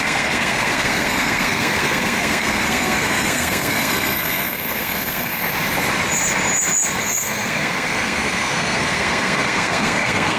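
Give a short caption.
A diesel-hauled freight train with a long rake of hopper wagons passes.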